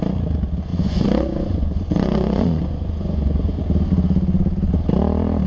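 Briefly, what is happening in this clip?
Yamaha YZ450F dirt bike's single-cylinder four-stroke engine revving up and down under way, with frequent clattering knocks from the bike.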